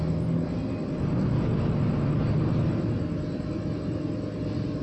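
MIG welding arc on thin aluminium sheet, crackling in short spot welds over a low hum. The welds are laid spot by spot because the aluminium is thin.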